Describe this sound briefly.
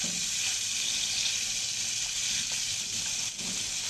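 Salmon frying in oil in a pan over low heat, with a steady sizzle. A utensil scrapes and knocks against the pan now and then.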